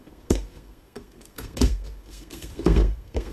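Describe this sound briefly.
A cardboard figure box being handled and opened on a table: irregular knocks, taps and low thumps, with short stretches of scraping and crinkling as the tape on it is worked at.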